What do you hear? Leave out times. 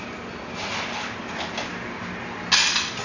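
Dishes and utensils being handled at a counter.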